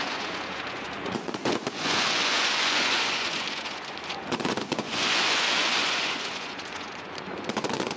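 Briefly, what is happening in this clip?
Fireworks going off from a skyscraper.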